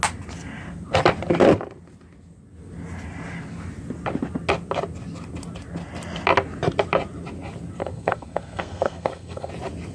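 Small clicks, taps and scrapes of a paintbrush working paint in the well of a plastic palette, with a few sharper knocks about one and a half seconds in.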